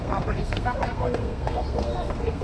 prise de son au zoom H2 dimanche 24 janvier 2010 au matin vieux port de marseille